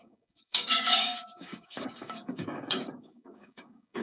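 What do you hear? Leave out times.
Cast-iron skillet and metal spatula clattering on a gas stove: scrapes, knocks and clinks come in irregular bursts.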